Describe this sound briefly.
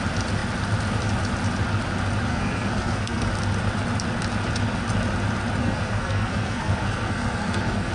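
Beaten egg sizzling steadily in a hot non-stick frying pan, a continuous crackling hiss with a steady low hum beneath it.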